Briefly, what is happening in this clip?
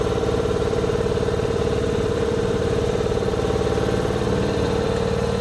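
Sanyo Electric Railway 3000 series electric trains at a platform.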